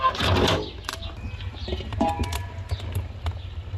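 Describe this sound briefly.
Metal utensils clinking and scraping against metal pans and pots in a scattered series of sharp knocks, some ringing briefly. Small birds chirp in the background.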